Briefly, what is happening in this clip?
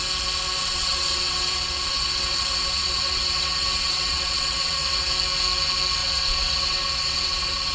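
A steady whirring hum with a few constant high tones and no change in pitch or level.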